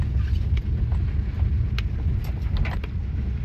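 Car cabin while driving on a wet road: a steady low rumble of engine and tyres, with scattered light ticks and taps.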